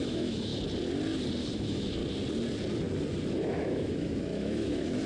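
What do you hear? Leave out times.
Yamaha Ténéré 700's parallel-twin engine running as the bike is ridden off-road, its pitch rising and falling with the throttle.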